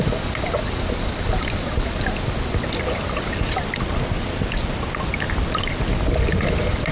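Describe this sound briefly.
Underwater sound picked up by a submerged camera: a faint, muffled low rush of water with scattered sharp clicks.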